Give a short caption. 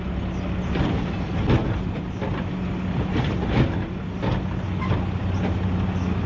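Automated side-loader garbage truck's diesel engine running steadily as it pulls up and idles at the curb. Several sharp knocks and clatters come from the hydraulic arm gripping and lifting a wheeled cart.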